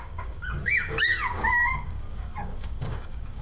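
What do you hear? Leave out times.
Six-week-old Cavalier King Charles Spaniel puppies at play, giving many short high-pitched yips and whines that rise and fall in pitch, in clusters with short gaps between them.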